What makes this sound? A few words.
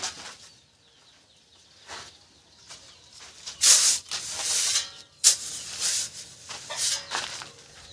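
shovel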